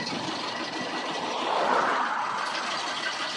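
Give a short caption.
1924 Tasker B2 steam tractor running along the road.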